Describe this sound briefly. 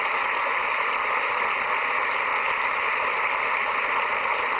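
Large crowd applauding steadily, a dense even clapping with no voices standing out.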